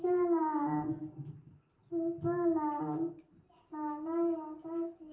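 A young child singing solo into a microphone without accompaniment, in four short phrases of held notes with brief pauses between them.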